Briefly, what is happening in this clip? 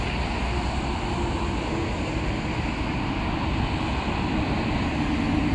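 Steady road traffic: tractor-trailers, a box truck and cars driving past on a wet street, engines running and tyres hissing on the wet pavement.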